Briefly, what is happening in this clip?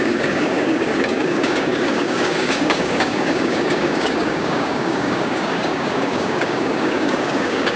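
Vintage electric tram running along its track, heard from aboard an open-sided wooden car: a steady rumble of steel wheels on the rails with occasional clicks of rail joints.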